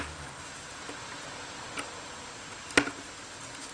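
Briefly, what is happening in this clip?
Scattered sharp little clicks and taps, about half a dozen spread unevenly.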